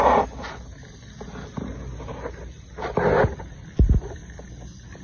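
Domestic ducks giving two short, rough quacks about three seconds apart, with a sharp low knock about four seconds in and faint clicks after it.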